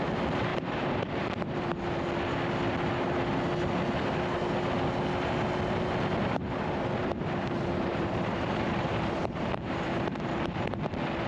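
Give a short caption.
Heavy wind rushing over a motorcycle rider's microphone at road speed, with the motorcycle's engine droning steadily underneath.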